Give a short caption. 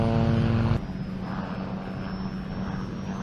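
Helicopter flying close by.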